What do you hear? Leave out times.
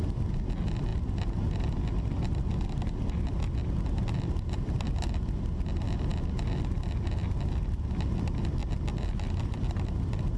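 Boeing 777-300ER on its takeoff roll, heard from the cabin.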